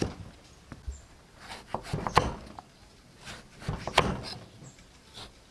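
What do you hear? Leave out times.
Kitchen knife chopping taro and carrot on a thick round wooden chopping block.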